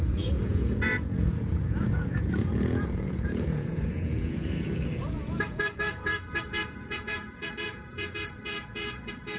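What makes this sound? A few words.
car horn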